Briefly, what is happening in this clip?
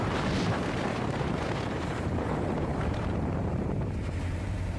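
Wind rushing past an open vehicle window at road speed, over a steady low hum of the vehicle's engine and tyres on the road.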